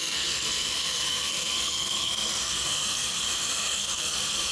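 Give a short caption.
A faint hiss with a few sharp clicks.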